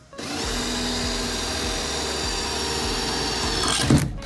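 Cordless drill boring a hole through a wooden frame strip into the bus's sheet-metal wall. The drill starts about half a second in and runs steadily with a high whine, surges briefly near the end, then stops.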